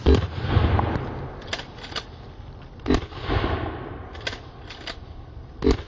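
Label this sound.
shotgun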